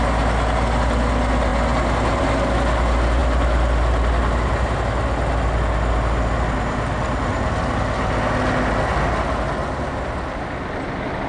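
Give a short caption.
Heavy diesel trucks running and driving slowly through a yard with a steady low engine rumble.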